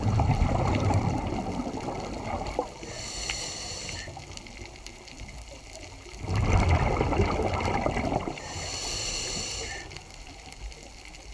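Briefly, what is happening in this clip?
Scuba diver breathing through a regulator, heard underwater: a short hiss on each inhale.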